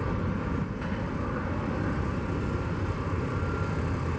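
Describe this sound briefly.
Steady rumble of road traffic, with vehicles passing.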